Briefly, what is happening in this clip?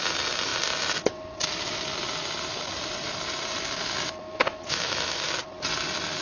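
MIG welding arc running a series of short welds on air boxes.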